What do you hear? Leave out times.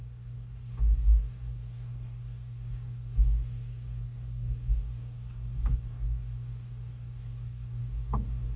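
Steady low hum of a fishing boat's electric trolling motor.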